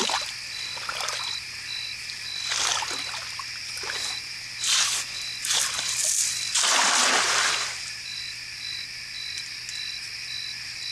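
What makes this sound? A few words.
insects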